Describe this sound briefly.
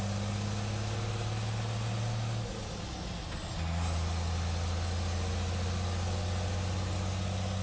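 International Loadstar's straight-piped DT466 turbo diesel pulling hard from inside the cab as the truck accelerates up through the gears. The engine note climbs and drops back at each of several upshifts, with the turbo whistle rising and falling along with it.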